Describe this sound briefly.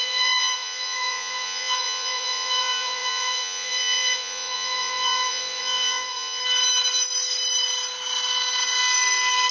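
CNC router spindle whining steadily at a high pitch while its router bit cuts along the edge of a solid-wood box lid.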